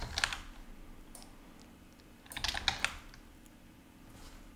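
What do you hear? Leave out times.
Typing and clicking on a computer keyboard: three short runs of keystrokes with pauses between them.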